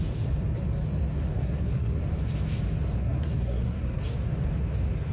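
Steady low rumble of cabin noise inside a KCIC400AF high-speed train cruising at about 345 km/h, from the wheels on the track and air rushing past the carriage.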